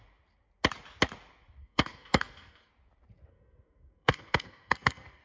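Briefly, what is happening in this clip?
Gunshots from a JP Rifles JP-5 9mm pistol-caliber carbine fired in quick pairs, about twenty shots in all, each with a short echo.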